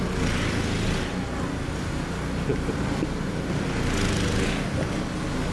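A steady low engine drone with a few brief hissing rushes over it and two small clicks about two and a half seconds in.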